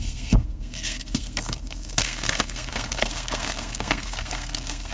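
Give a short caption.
Gym chalk blocks and dyed chalk pieces being crushed and crumbled by hand: a continuous run of crunching and crumbling, full of sharp cracks.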